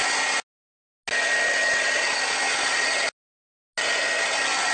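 Heat gun blowing steadily over a wet watercolor journal page to dry it: an even whoosh with a faint high whistle. It cuts off abruptly twice, leaving short gaps of dead silence before it resumes.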